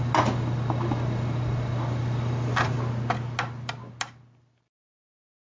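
Several sharp clicks and taps from small hard parts and tools being handled while the HP-85 is taken apart, the first the loudest, over a low steady hum. The sound cuts off to dead silence a little past four seconds in.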